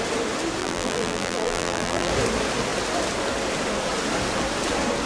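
Steady splashing of water from water polo players swimming and fighting for the ball in an indoor pool, with faint voices in the hall. A loud shout starts near the end.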